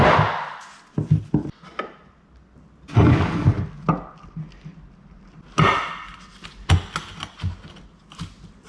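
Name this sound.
metal clank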